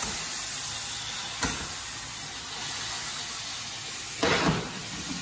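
Pan sauce sizzling in a stainless frying pan just after a splash of starchy pasta water, stirred with metal tongs. A light tap about one and a half seconds in, and a loud clank of the tongs against the pan near the end.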